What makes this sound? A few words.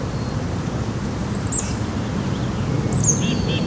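wild turkey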